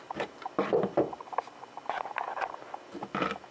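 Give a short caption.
Handling noise from a molded plastic knee armor piece being moved about on a wooden workbench: scratchy rustling and small clicks.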